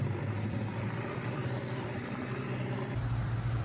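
Steady outdoor street noise: a rushing haze with a low hum. It cuts to a similar but fuller, deeper noise about three seconds in.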